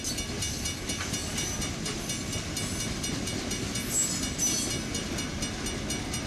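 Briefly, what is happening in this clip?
Loaded coal hopper cars rolling past over a grade crossing: a steady clatter of wheels on the rail joints.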